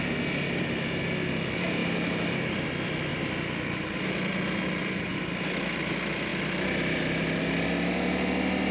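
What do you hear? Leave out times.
Motorcycle engine running under way.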